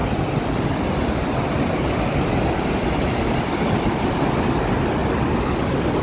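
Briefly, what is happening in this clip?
Steady rushing of a waterfall's white water pouring down a rock wall, with wind buffeting the phone's microphone.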